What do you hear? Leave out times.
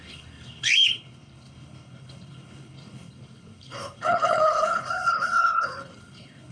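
Lutino cockatiel calling: a sharp chirp.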